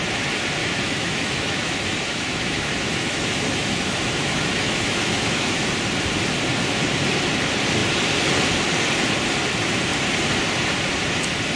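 Ocean surf breaking over dark lava rocks offshore and washing in toward a boulder-and-pebble beach, a steady wash of noise with no single wave standing out. Two faint ticks come near the end.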